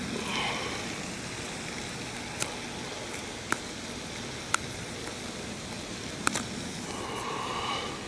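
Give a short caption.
Handling noise while a largemouth bass is unhooked by hand.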